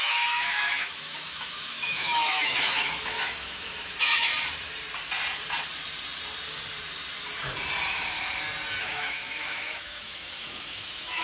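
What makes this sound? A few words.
saw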